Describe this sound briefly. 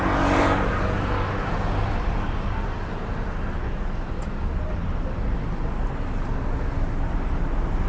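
Road traffic: a steady low hum of car engines.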